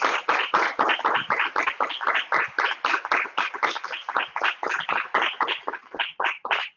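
Audience applauding, dense at first and thinning to a few scattered claps near the end.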